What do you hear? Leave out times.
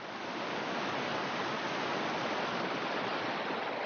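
Running creek water.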